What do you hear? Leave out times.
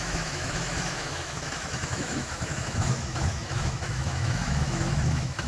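Engine of the homebuilt Buffalo off-road vehicle running at low speed, a steady low rumble.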